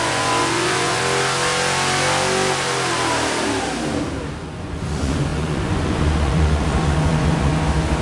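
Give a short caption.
383 stroker small-block Chevy V8 running on an engine dyno: it idles steadily.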